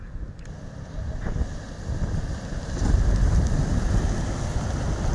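A Toyota Land Cruiser SUV driving past, its tyre and engine noise growing louder about two and a half seconds in, with wind buffeting the microphone.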